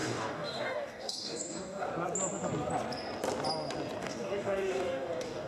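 Sports shoes squeaking in several short, high squeals and feet thudding on a sports hall floor as players run, with players' voices calling in the background.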